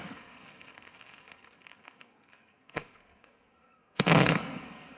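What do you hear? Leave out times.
Aerial firework shells bursting.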